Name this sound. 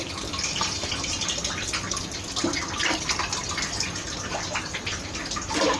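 food splashing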